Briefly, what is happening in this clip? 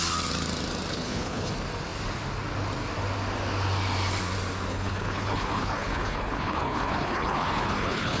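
City street traffic: cars and other vehicles running and passing, with a steady low engine hum.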